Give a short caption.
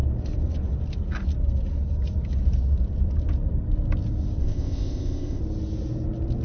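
Car engine and road rumble as the car labours up a steep mountain road.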